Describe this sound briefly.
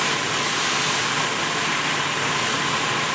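Fire hose spraying water onto a burning car: a steady hiss of spray with a steady hum underneath.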